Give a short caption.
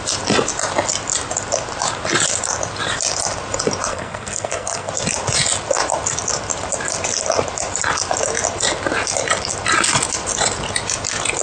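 Sulphur-crested cockatoos cracking and crunching seed in their beaks: a dense, irregular run of sharp cracks and clicks from several birds feeding at once.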